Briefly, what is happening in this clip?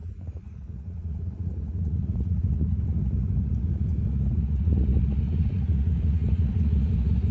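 Duramax diesel pickup engine running with a steady low rumble.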